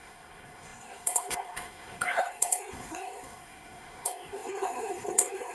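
A few faint, scattered computer mouse clicks over near-silent room tone.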